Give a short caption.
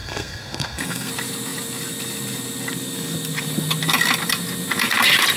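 Plastic clicking and rattling as a water softener's brine-tank foot valve assembly is pulled up out of its PVC brine well tube.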